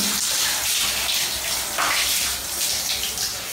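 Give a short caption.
Water spraying from a handheld shower head onto a golden retriever's wet coat, a steady hiss with uneven splashes.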